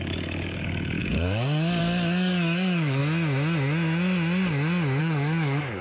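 A two-stroke gas chainsaw idles, then is revved up to full speed about one and a half seconds in. At high speed its pitch wavers up and down quickly, and near the end it drops back to idle.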